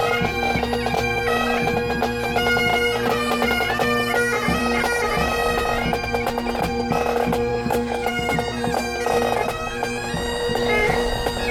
Berlin, Tempelhofer Feld - bagpipe players practising
a group of bagpipe players practising
(Sony PCM D50)
Deutschland, May 2020